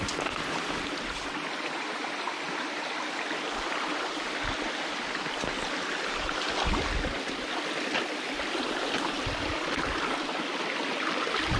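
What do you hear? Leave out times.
Small rocky stream running and trickling over stones.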